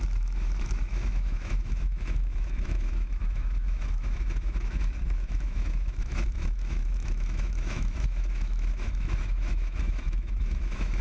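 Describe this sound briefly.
Motorcycle riding at road speed: steady wind rush over the camera's microphone mixed with the bike's engine drone, constant throughout with no change in pace.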